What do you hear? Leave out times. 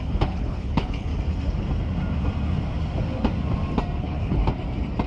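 Railway passenger coaches rolling past at close range: a steady rumble of wheels on rail, broken by sharp irregular clicks as the wheels cross rail joints.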